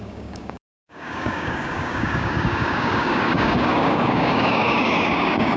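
Wind buffeting a phone's microphone: a steady rushing noise with scattered low thumps, cutting in after a brief dropout about a second in and swelling loud.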